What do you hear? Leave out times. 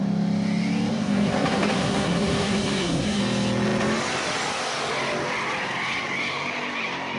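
Two boosted drag cars, a Fox-body Mustang and a turbocharged Chevy S10 pickup, idling loudly side by side at the line.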